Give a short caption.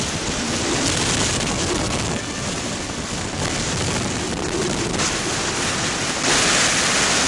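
Hurricane-force Bora wind buffeting the microphone of a moving car, a loud rushing noise with heavy low rumble.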